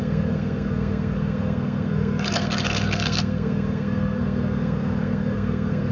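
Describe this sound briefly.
Small DC motor of a prototype cicada fishing lure running with a steady whir as its wing blades spin in a bucket of water.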